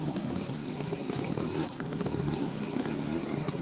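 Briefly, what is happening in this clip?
Trials motorcycle engine blipped and revved in short bursts as a rider works through a rock section.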